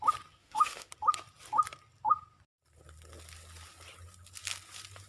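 White-breasted waterhen calls: six short, clipped notes repeated about twice a second, stopping a little over two seconds in. After that only a faint low hum and rustle remain.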